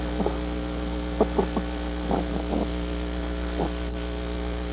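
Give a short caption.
Steady electrical mains-type hum with many evenly spaced tones.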